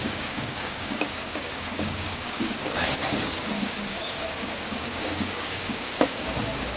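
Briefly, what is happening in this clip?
Handling noises from a blow-off valve being assembled by hand.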